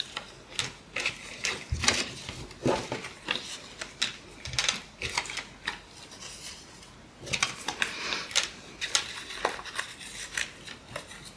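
Paper stamps rustling and clear plastic pocket sleeves crinkling as they are handled and slid into place, with small irregular taps and clicks. The rustling is busiest about seven and a half seconds in.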